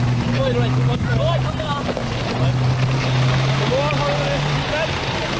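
Vintage grey Ferguson tractor engine idling with a steady low hum, faint voices in the background.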